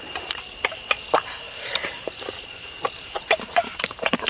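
Steady chorus of night crickets, two continuous high trills, with scattered sharp clicks and smacks from eating roasted goose meat, the loudest near the end.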